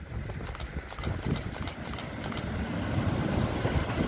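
Double-deck electric multiple-unit train approaching and passing just below, its rolling rumble and wheel noise growing louder. A quick series of sharp clicks in the first two and a half seconds.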